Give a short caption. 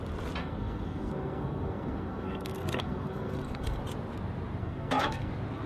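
Shrimp and a plastic box being handled at a sink: plastic clicks and rustles.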